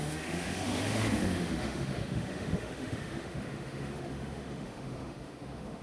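A motor vehicle passing on the street, its low engine hum and tyre noise swelling about a second in and then slowly fading.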